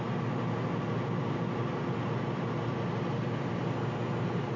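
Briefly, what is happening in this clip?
Large mining machine's diesel engine running steadily, a constant hum heard from inside the operator's cab.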